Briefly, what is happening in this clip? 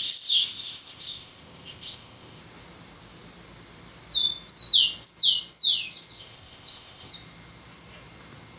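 Caged songbird singing two phrases of quick, mostly falling whistled notes.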